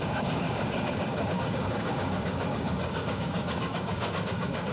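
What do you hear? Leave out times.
Narrow-gauge steam train's carriages rolling past and away, the wheels clacking over the rail joints. The sound fades steadily as the train pulls off.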